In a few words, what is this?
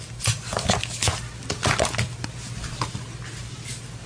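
slime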